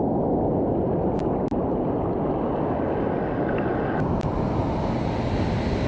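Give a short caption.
Sea surf washing and breaking in a steady rush, with wind rumbling on the microphone.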